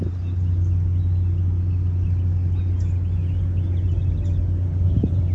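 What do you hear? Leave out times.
A steady low machine hum with an even, unchanging drone, from an unseen motor running. Scattered faint high chirps sound over it.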